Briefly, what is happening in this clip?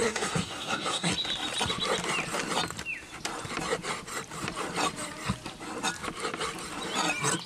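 Meat cleaver chopping cow intestine and tripe on a round wooden chopping block: a run of irregular knocks as the blade strikes the wood.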